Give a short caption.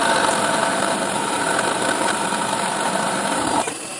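CNC milling machine cutting into a metal plate with a small cutter: a steady high spindle whine.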